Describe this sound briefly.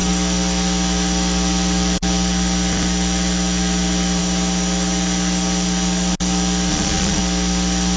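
Low, steady electrical mains hum in the audio line: a constant buzz made of several tones stacked one above another, over a low rumble.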